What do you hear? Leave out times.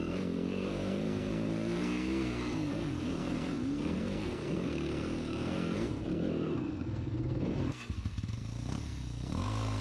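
Enduro dirt bike engine running under constantly changing throttle on a trail, its pitch rising and falling.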